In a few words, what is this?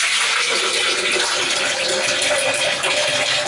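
pouring liquid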